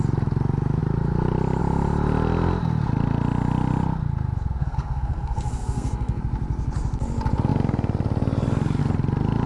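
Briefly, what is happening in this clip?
SYM 110 motorcycle's single-cylinder four-stroke engine running on the road, heard from a handlebar camera, its pitch rising and falling with the throttle.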